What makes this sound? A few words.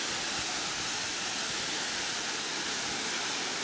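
waterfall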